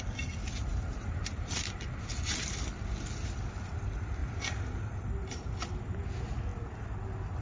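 Crickets chirping in a steady, high-pitched continuous trill, with a few faint rustles and clicks of a hand working loose soil and dry twigs.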